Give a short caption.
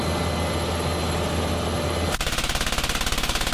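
NH90 helicopter's turbine and rotor noise heard from inside the open cabin door.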